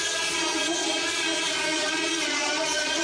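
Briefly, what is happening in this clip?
Pneumatic right-angle die grinder with a diamond-plated, roughly 36-grit disc, whining steadily as it scuffs the smooth face of a PLA 3D print to give adhesive something to grip.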